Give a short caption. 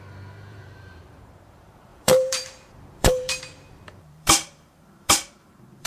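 Shots from an FX T12 .22 pre-charged pneumatic air rifle.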